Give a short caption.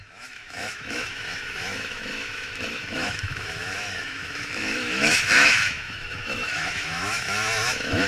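Dirt bike engine running on a trail ride, the revs rising and falling with the throttle, with wind noise on a helmet-mounted microphone.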